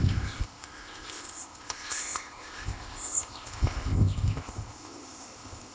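A few short, high chirps of birds and some low thuds over a quiet outdoor background.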